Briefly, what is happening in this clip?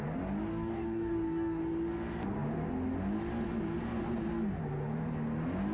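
Twin-turbo 3.8 V6 swapped from a Genesis Coupe into an Infiniti G35 coupe drift car, run hard through a drift. The revs repeatedly drop and climb back up to a high, held pitch, over the squeal and scrub of spinning rear tyres.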